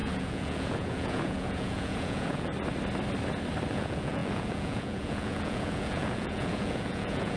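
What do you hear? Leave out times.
Harley-Davidson Road King's V-twin engine running steadily at cruising speed, with wind noise on the microphone.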